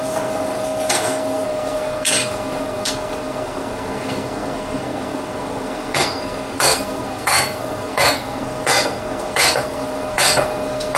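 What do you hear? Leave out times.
Hand hammer forging a red-hot bar on an anvil: a few light taps.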